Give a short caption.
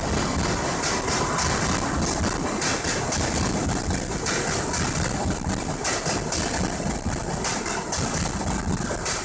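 R62A New York City subway train departing an elevated station.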